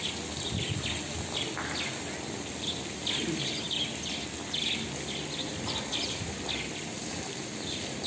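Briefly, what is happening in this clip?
Small birds chirping now and then, in short high calls, over a steady outdoor hiss.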